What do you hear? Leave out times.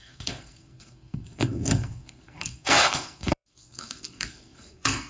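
Small neodymium magnetic balls clicking and snapping together as blocks of them are handled and set in place, with a paper card scraping against them as it slides. Sharp clicks come in irregular clusters, with short pauses between them.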